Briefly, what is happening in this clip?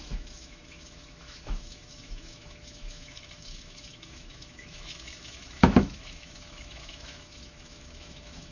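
Kitchen tap running steadily into a sink.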